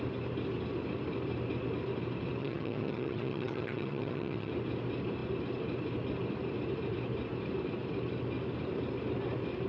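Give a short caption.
A steady mechanical hum that holds unchanged throughout.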